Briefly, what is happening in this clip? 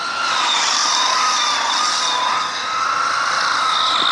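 Brushless electric motor and drivetrain of a Strada XT EVO RC truggy whining as it is driven hard in snow, the pitch rising and falling with the throttle.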